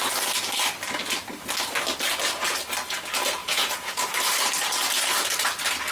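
Foil blind-pack wrapper crinkling and crackling as it is torn open by hand, a rapid run of sharp crackles.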